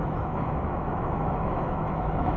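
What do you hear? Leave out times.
Distant Hitachi excavator running steadily while it handles scrap metal into a steel skip.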